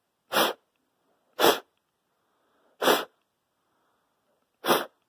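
Four sharp, forceful puffs of breath blown through a two-layer cloth face mask at a candle flame, each about a quarter second long and spaced about a second or two apart.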